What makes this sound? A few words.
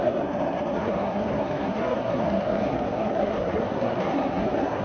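train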